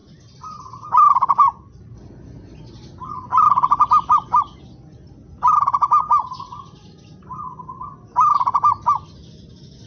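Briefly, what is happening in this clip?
Zebra dove cooing.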